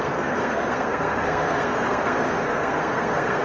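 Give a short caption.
Airbus A320's IAE V2500 turbofan engine and airflow, a steady roar inside the cabin during the climb.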